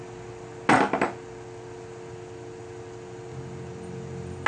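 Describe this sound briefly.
Steel fabrication.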